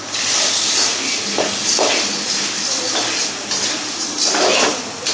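Puffed rice being poured into an aluminium pan and turned with a metal spatula: a steady dry rustling hiss, with a few short knocks and scrapes of the spatula against the pan.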